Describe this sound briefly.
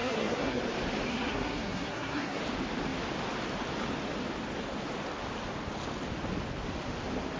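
Motorboat engines running at speed through surf, their drone shifting in pitch over steady wave noise and wind on the microphone.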